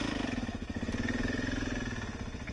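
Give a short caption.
Quad bike engine running as it rides a dirt trail, with a steady haze of wind and tyre noise and a few light knocks.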